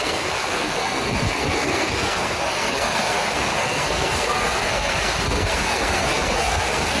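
Small waves washing up on a sandy beach: a steady wash of gentle surf.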